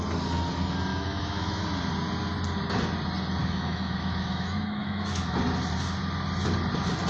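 Tracked hydraulic excavator's diesel engine running steadily under load while it works demolition rubble, with a few sharp knocks scattered through the second half.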